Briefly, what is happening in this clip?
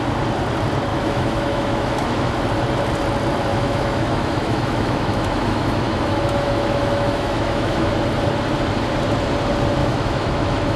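Steady engine drone and road noise inside a vehicle's cab cruising at highway speed, about 60 mph. A faint steady whine comes and goes over the low rumble.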